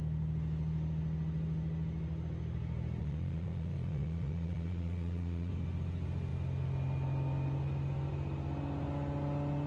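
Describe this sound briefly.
Inside a Tosa Kuroshio Railway 9640-series diesel railcar under way: the diesel engine running with a loud, steady low drone over the rumble of the running gear.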